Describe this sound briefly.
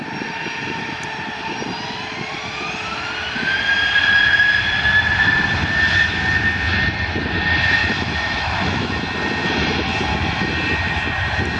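Boeing 737-800's CFM56-7B turbofan engines spooling up to takeoff thrust.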